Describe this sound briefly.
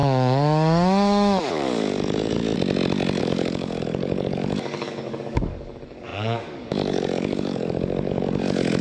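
Gas chainsaw running at full throttle as it cuts through a fir trunk, its pitch wavering under load.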